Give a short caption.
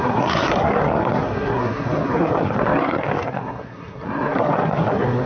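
Wind rushing over the microphone of a moving motorbike, a steady droning with road noise beneath it.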